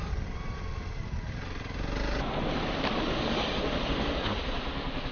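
Single-cylinder engine of a Honda CRF300L Rally dual-sport motorcycle running at low trail speed, with wind and riding noise on the rider's microphone. About two and a half seconds in the sound changes abruptly to a louder, denser rushing noise over the engine.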